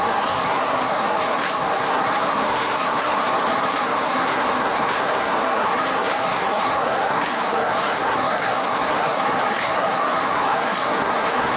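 Steam-powered sawmill machinery running steadily: a single-cylinder steam engine driving flat belts and pulleys and a large circular saw blade, spinning with no log being cut. A continuous mechanical hum with a sharp tick about once a second.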